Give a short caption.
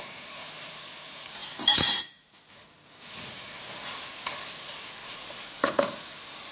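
Pork stirred in a wok with a wooden spatula and a metal fork: scattered clinks and scrapes against the pan over a steady hiss of frying.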